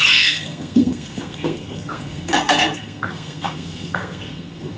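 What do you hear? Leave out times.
Potato pieces sizzling in hot frying oil while a spatula stirs and scoops them out of the pot, with scrapes and clinks of the spatula against the pot.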